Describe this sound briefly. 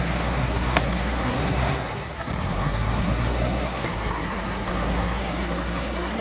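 JCB backhoe loader's diesel engine running under load while the front loader pushes and lifts soil. The engine note rises and falls with the work.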